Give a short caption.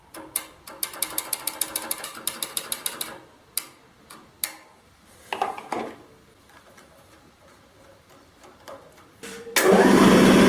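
Electric-motor-driven piston air compressor with a finned twin-cylinder pump.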